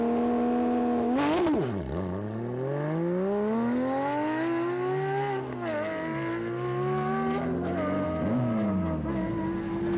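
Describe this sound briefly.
Porsche 997 GT3 RS's flat-six engine driven hard. It climbs in pitch through the revs and drops back several times as the driver shifts and lifts off.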